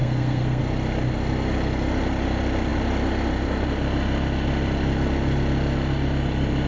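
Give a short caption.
Yamaha Bear Tracker 250 quad's single-cylinder four-stroke engine running as it climbs a gravel track. Its low note grows stronger and eases off several times.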